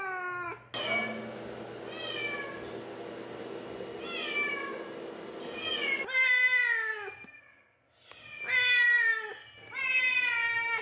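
Domestic cats meowing: about eight separate meows, each falling in pitch. One long meow comes first, four shorter, softer ones follow over a steady background hum, and three loud drawn-out meows come in the second half.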